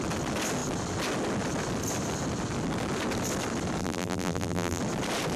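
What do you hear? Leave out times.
Wind buffeting the microphone at riding speed on a Kawasaki KLX300SM supermoto, with the bike's single-cylinder engine and road noise mixed in underneath. Loud and steady, with short gusts.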